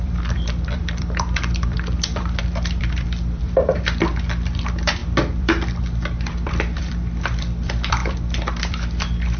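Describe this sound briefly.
A wet bar of Tone cocoa butter soap being lathered between hands over a sink of soapy water: steady wet squishing and sloshing.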